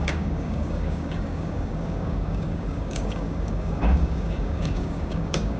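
Scattered small clicks and taps of a smartphone being put back together by hand: flex connectors pressed onto the board and a precision screwdriver working on screws. A duller knock comes about four seconds in, over a steady low hum.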